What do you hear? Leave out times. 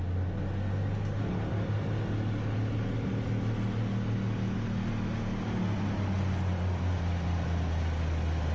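Bandit wood chipper's engine running under load as a grapple loader feeds brush into it, over a constant noise of chipping.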